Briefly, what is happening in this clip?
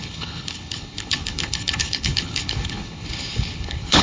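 Long plastic zip tie being pulled through its locking head: a quick run of small ratcheting clicks.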